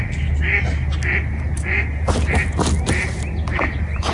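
A bird calling over and over, one short call about every half-second, with a few sharp plastic clicks from the worm tub being handled; the loudest click comes near the end.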